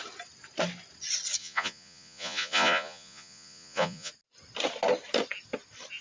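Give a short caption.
Insects chirring in steady high tones throughout.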